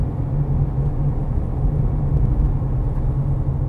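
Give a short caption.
Steady low rumble of a 2016 Subaru Crosstrek driving at road speed, heard from inside the cabin: tyre and road noise with the engine beneath.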